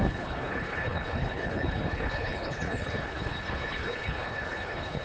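Kawasaki T-4 jet trainer's twin turbofan engines running at low power as it rolls on the runway: a steady high whine over a low rumble. The rumble is heavier in the first half-second, then evens out.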